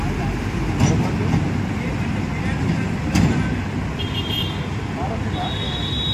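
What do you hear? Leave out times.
Busy street traffic with a steady rumble of passing motorcycles and cars, and people talking nearby.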